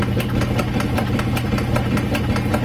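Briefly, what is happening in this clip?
York vertical compound marine steam engine running slowly on compressed air with the throttle barely cracked: a steady, even run of exhaust beats and clattering Stephenson valve gear.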